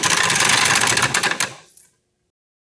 Sound effects > Other mechanisms, engines, machines
Pull Chain-04
Pull-chain on a loading door mechanism
loadingdoor, machinery